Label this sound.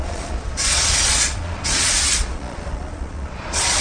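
spray can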